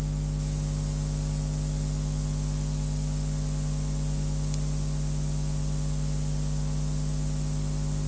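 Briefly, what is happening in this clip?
Steady low electrical mains hum with a faint hiss behind it, unchanging, with no other sound.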